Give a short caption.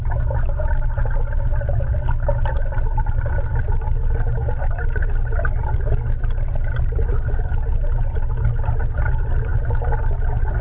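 Steady underwater rumble of lake water against a GoPro Hero 3 Black in its waterproof housing, with a low, even drone and a wavering mid-range wash.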